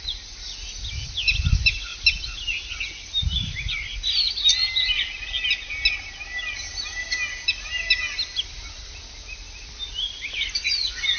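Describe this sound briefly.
Several wild birds chirping and calling, with many short, high notes and a few held whistles.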